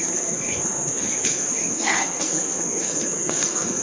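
Night insects, likely crickets, trilling in a steady, high-pitched chorus.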